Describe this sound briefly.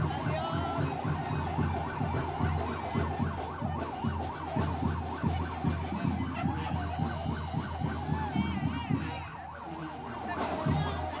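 Siren wailing up and down in quick repeated cycles, steady and loud.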